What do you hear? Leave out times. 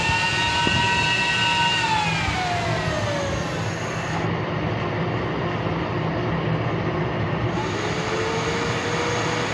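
A high-speed 12-volt DC cooling fan running with a steady high whine.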